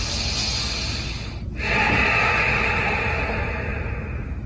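A man breathing deeply and audibly while holding a bridge pose, strained breath under the effort of the hold. There are two long breaths: one lasting about a second and a half, then after a short pause a louder, longer one of about three seconds.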